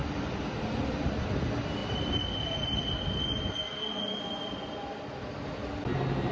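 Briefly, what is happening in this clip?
Metro light rail train running through a shallow underground station.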